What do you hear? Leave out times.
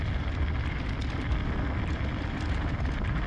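Wind buffeting the microphone of a bike-mounted action camera during a downhill mountain-bike ride: a loud, steady, deep rumble. Over it comes the rolling noise of the knobby tyres on snow and gravel, with scattered small crunches and clicks.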